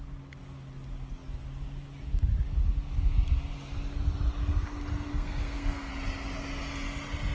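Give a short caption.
A steady low motor hum with gusts of wind on the microphone.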